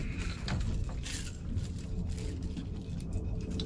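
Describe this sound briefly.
Steady low drone of a boat motor trolling slowly, with scattered clicks and knocks and stretches of hiss over it.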